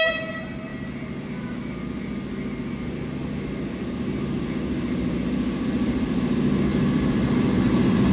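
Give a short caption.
Long-distance passenger train hauled by a Chinese-built diesel locomotive, approaching and running through the station.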